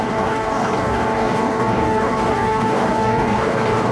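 Blanchard No. 18-36 vertical-spindle rotary surface grinder running with its grinding wheel spinning under power: a steady machine hum with two steady whine tones over it.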